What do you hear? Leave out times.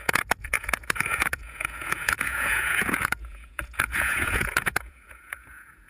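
A ski sliding and scraping over packed snow, heard through a camera mounted on the ski itself.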